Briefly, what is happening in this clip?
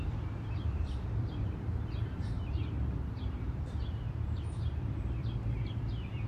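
Outdoor park ambience.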